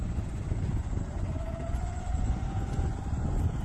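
Wind buffeting a phone microphone outdoors, an uneven low rumble, with a faint hum in the middle that rises slightly in pitch.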